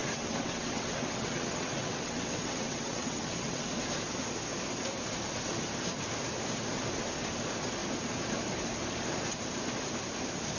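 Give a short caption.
Antique corn sheller running, its chain elevator carrying ears of corn up: a steady, dense mechanical rattle and rush.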